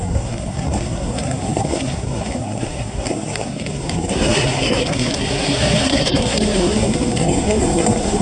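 Dirt bike on the move: heavy wind rumble on the camera microphone with the bike's engine running beneath it, growing louder about four and a half seconds in.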